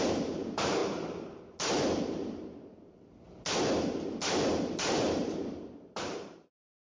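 AR-15 rifle fired in semi-automatic single shots inside an indoor range: seven shots, about one a second with a longer pause midway, each followed by a long echoing ring-out. The sound cuts off suddenly near the end.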